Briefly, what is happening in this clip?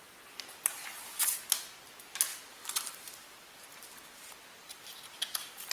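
Foil food pouch crinkling and crackling in the hands as vanilla pudding is squeezed out of it into a bowl.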